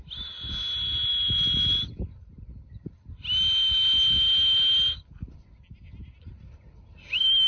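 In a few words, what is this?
whistle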